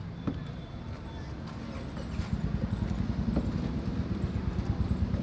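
A nearby engine idling with a fast, even low putter that gets louder about two and a half seconds in, over steady street noise, with a few light clicks.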